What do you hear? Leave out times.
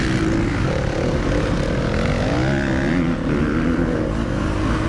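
KTM 250 SX-F four-stroke single-cylinder motocross engine running hard on a dirt track. Its pitch rises and falls over and over as the throttle is opened and shut through the turns and jumps.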